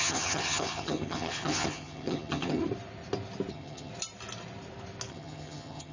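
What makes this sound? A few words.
popcorn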